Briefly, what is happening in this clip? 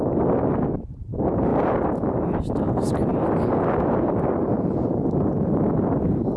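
Wind buffeting the microphone: a loud, gusty low rumble that rises and falls.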